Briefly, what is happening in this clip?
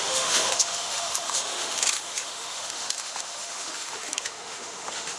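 Steady rushing noise on the open deck of a fishing boat, with scattered knocks and clicks from footsteps and handling as someone walks along the deck.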